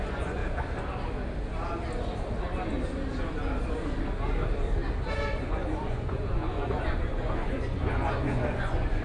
Walking in the station, From the beginning of the platform, To go outside the station
Sony PCM D50+ Soundman OKM II
Taipei City, Taiwan, 27 April 2014, 12:50